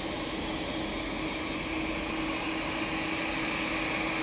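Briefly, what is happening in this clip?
Boeing 787-9's Rolls-Royce Trent 1000 turbofans running at taxi power: a steady whine and hiss over a constant low hum. It grows slightly louder as the airliner taxis closer.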